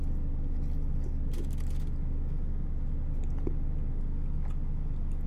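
A person chewing a mouthful of burger close to the microphone, with a few soft wet crunches and mouth clicks about one and a half to two seconds in. A steady low hum runs underneath and is the loudest sound.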